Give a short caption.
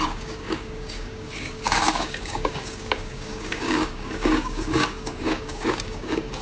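Frosty, crumbly frozen ice being bitten and chewed close up: a run of quick crunches.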